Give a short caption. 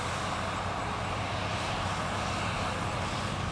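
Claas Jaguar 990 forage harvester chopping maize alongside a Fendt tractor pulling a silage trailer: a steady heavy machine rumble with a loud hiss of crop.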